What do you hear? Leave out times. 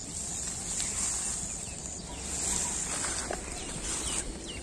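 Outdoor field ambience: a steady high-pitched insect drone that swells and fades, with scattered light clicks and rustles from footsteps and brushing through chilli plants, and a few faint bird chirps.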